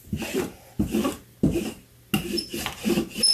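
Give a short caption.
Wooden rolling pin rolling roti dough thin on a floured countertop: repeated back-and-forth strokes, each a short rubbing rasp with a light knock of wood on the counter.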